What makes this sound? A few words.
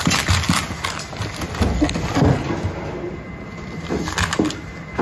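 toy tapping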